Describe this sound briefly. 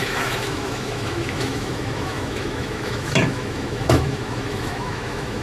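Sliced fish cakes and onions being stir-fried in a seasoning sauce in a nonstick pan, a wooden spatula scraping and knocking against the pan several times.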